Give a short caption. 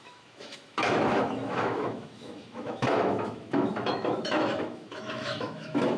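Metal tools and machine parts clanking and knocking.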